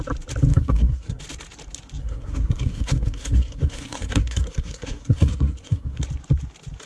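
Plastic vacuum-bagging film crinkling and rustling under the fingers as it is pressed down onto sealant tape, with irregular soft low knocks from hands pressing on the mould.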